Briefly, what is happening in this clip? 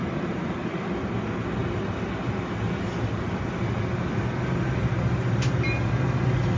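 Amtrak Pacific Surfliner passenger train close by, running with a steady low diesel rumble.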